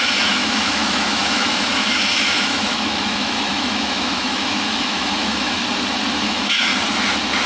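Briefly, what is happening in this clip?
Harder & Steenbeck Infinity CR Plus airbrush hissing in two short spells of spraying, over a steady low mechanical hum.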